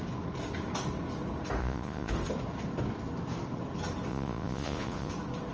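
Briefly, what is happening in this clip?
Quail eggs frying in a pan with a steady sizzling hiss, broken by several sharp knocks and clatters of kitchen items.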